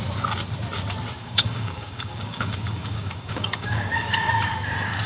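A chicken clucking and calling in the background, with one drawn-out call about three and a half seconds in, over a steady low hum. Scattered short crunchy clicks of chewing raw vegetable slices.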